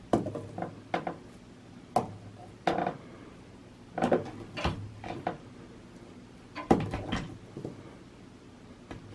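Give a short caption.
Irregular light taps and knocks on a wooden table as a yarn pom-pom wand toy is jiggled and bounced over it, with no steady sound between the knocks.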